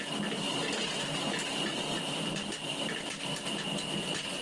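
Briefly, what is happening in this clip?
Areca nut peeling (dehusking) machine running steadily: its electric motor and blower give a constant whine, over a dense, continuous rattle of nuts and husk being beaten and thrown out.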